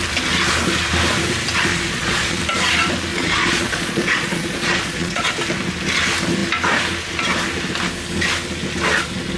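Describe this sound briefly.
Raw chicken pieces sizzling in hot gingelly oil with tempered spices and shallots, stirred with a spatula.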